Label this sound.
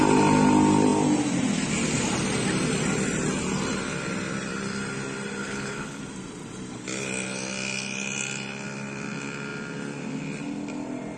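scooter engine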